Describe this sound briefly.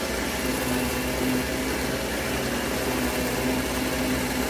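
Taurus 3 diamond ring saw running with a steady hum while its blade cuts through a thick piece of fused dichroic glass held against it.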